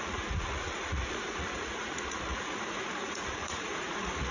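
Steady hiss with two soft thumps about half a second in and a handful of light clicks later, from small laptop parts and screws being handled during disassembly.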